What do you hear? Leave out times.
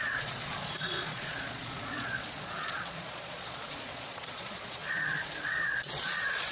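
Onions and tomatoes frying quietly in a cast-iron kadai, with a crow cawing in the background.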